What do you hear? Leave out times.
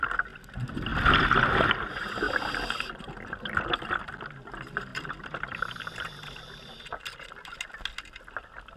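Scuba diver breathing through a regulator underwater.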